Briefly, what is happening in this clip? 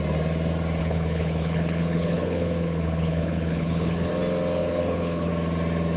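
An engine on a fishing boat running steadily at a constant pitch.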